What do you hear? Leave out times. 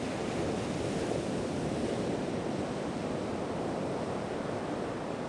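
Ocean surf breaking and washing up the beach, a steady rushing noise.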